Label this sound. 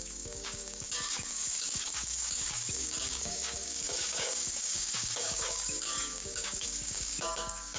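frying onions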